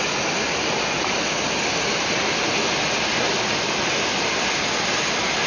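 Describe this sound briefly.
Steady hiss of steam escaping from steam locomotives, with no exhaust beats, as one moves at walking pace.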